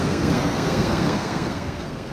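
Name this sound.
surf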